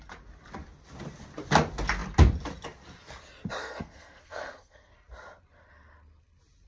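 Irregular knocks, thumps and rustling from a person moving about close to the microphone, the loudest two thumps about one and a half seconds in, dying away to near quiet over the last couple of seconds.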